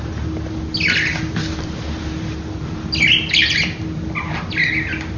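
Budgerigar chirping: one short chirp about a second in, then a run of several quick chirps in the second half.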